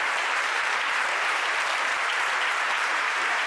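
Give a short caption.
Audience applauding: steady, unbroken clapping from many people that keeps up at an even level throughout.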